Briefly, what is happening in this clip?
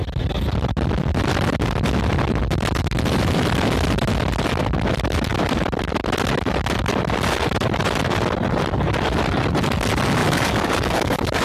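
Loud, steady wind buffeting a phone microphone held out of a fast-moving train, over the train's running noise on the track.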